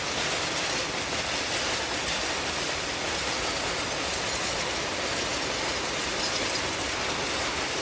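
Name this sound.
freight train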